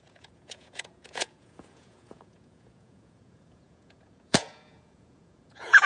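Nerf foam-dart blaster handled with a few light clicks, then fired once with a single sharp snap about four and a half seconds in. Rustling follows near the end.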